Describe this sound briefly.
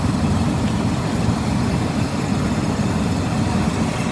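Freight train of autorack cars rolling past: a steady low rumble of wheels on rails.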